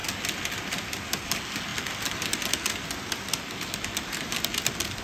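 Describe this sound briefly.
N-gauge model trains running on layout track.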